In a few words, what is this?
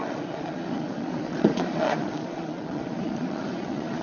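jeep engine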